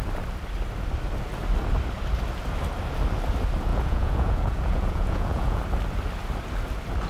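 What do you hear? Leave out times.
Strong wind buffeting the microphone as an uneven low rumble, with waves and surf breaking underneath.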